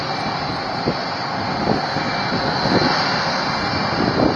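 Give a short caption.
Jet engines of a Rockwell B-1B Lancer, four General Electric F101 turbofans, running as the bomber rolls along the runway.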